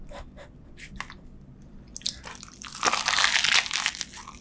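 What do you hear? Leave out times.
Close-miked crunching bites and chewing of a deep-fried Korean corn dog, its crisp coating crackling in many short crunches.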